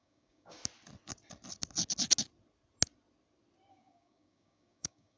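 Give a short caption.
Wooden craft sticks clattering as a hand stirs and shuffles through a pile of them, in three bursts of rattling, with a couple of single sharp clicks between the bursts.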